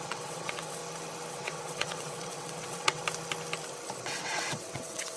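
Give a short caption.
Wooden chopsticks clicking lightly against a small ceramic bowl while tossing green beans.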